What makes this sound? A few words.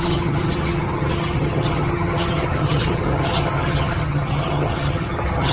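footsteps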